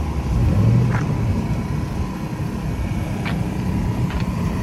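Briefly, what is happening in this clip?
Car on the move.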